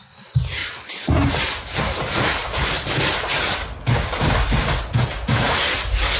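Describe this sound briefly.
Bristle brush strokes rubbing tung oil onto blue pine ceiling boards: a quick, repeated bristly scrubbing on bare wood.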